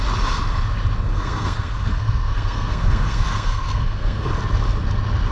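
Wind buffeting the microphone over the rush of water along the hull of a small trailer-sailer yacht sailing at speed.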